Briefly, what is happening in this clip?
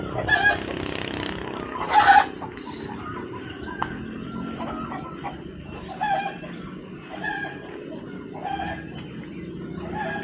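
Chickens clucking.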